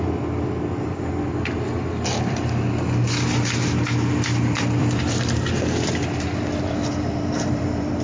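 Burning cardboard and paper crackling, with a cluster of sharp pops about one and a half to five and a half seconds in, over a steady low hum.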